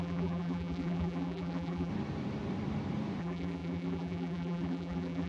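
Steady low hum with a hiss underneath, from a running motor in the room, unchanging throughout.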